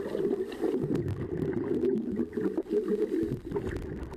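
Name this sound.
water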